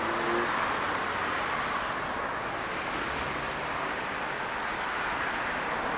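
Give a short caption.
Road traffic: cars and other motor vehicles passing one after another, with engine hum.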